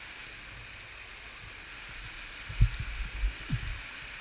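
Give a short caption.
Cautley Spout waterfall rushing steadily.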